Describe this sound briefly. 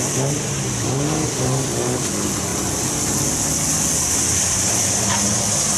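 Cars driving through a rain-wet intersection, their tyres hissing on the water-covered road.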